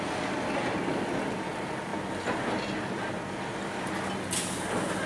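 Diesel engine of a Liebherr R 944 C high-reach demolition excavator running steadily under load, with rattling and clatter from its demolition jaw and rubble. A brief hiss about four and a half seconds in.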